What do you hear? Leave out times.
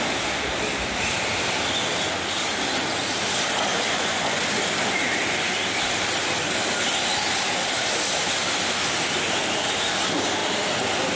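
Radio-controlled 4x4 short-course trucks racing on a dirt track: motors and tyres on loose dirt, making a steady mixed noise as the trucks pass.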